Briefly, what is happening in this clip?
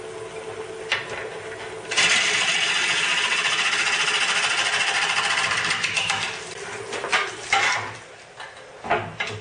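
Gouge roughing out a spinning ash bowl blank on a wood lathe: two long spells of loud, rough, chattering cutting over a steady motor hum.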